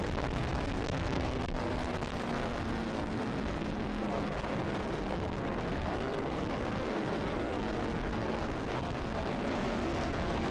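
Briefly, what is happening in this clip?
Motorcycle engine at racing speed heard from an onboard camera, buried in heavy wind noise on the microphone and very loud throughout.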